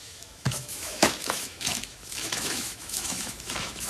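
Cardboard shipping box being handled and its flaps opened by hand: a few sharp knocks about a second in, then light rustling of cardboard and plastic wrap.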